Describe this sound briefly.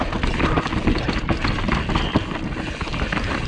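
Downhill mountain bike ridden fast down a rocky trail, heard from a GoPro on the rider: wind rushing on the microphone over tyre noise, with the bike rattling and knocking on the rough ground.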